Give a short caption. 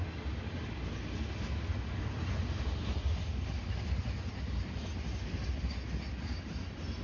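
Freight train of loaded hopper cars rolling past close by: a steady heavy rumble of steel wheels on the rails.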